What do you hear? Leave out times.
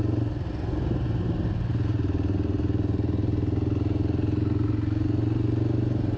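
Off-road vehicle engine running steadily under throttle.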